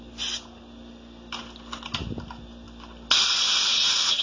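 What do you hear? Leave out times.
Pressurised gas hissing out of a Cornelius (corny) keg's pressure relief valve as its pull ring is lifted, venting the keg in two bursts.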